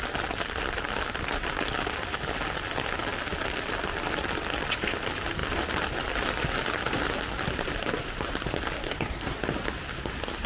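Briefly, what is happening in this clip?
Rain falling on a wet street: a steady hiss with many sharp drop hits scattered through it.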